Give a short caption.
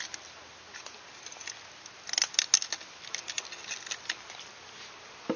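Fish being handled with a knife and a stainless steel tray: scattered clicks, knocks and scrapes.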